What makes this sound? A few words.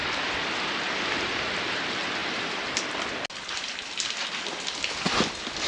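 stream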